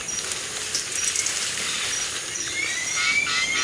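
Tropical forest ambience: a steady high insect hiss, with a few short chirping animal calls from about two and a half seconds in.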